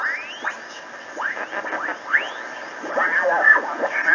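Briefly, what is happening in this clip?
Amateur radio operators' voices received on the 40-metre band by a BITX40 single-sideband transceiver, coming from its speaker thin and narrow-sounding.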